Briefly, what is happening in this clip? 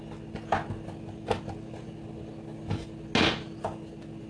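Kitchen knife tapping on a plastic cutting board as it chops soft, peeled tomatoes. The taps are sharp and irregular.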